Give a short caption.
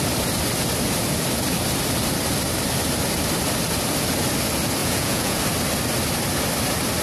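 Fast river water rushing over rocks, a steady, unbroken rush.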